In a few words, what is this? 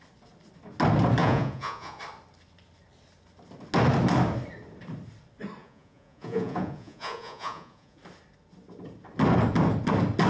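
stamping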